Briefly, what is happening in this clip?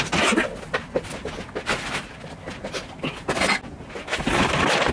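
Plastic DVD cases clicking and clattering as they are handled and stacked into a cardboard box, with irregular knocks and rustling of clutter being moved.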